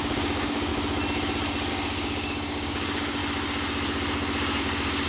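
Vertical band saw mill running unloaded, its blade not in the wood: a steady drone with a regular low throb and a constant hum.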